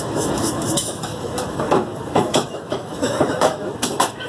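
A butcher's large knife or cleaver striking and cutting into a hanging mutton carcass, giving a series of sharp, irregular knocks and clicks, about six or seven in all.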